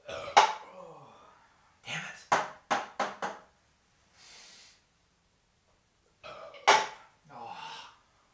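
Ping pong balls clicking sharply against the table and plastic cups: one hit near the start, a quick run of bounces about two and a half to three and a half seconds in, and another hit about a second before the end, among short wordless exclamations.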